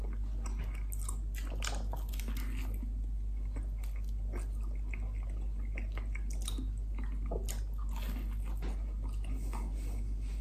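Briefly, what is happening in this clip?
A person chewing and biting into bread with beans close to the microphone, with irregular wet smacks and soft crunches, over a steady low hum.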